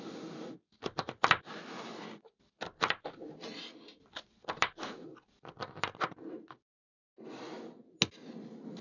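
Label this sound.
magnetic balls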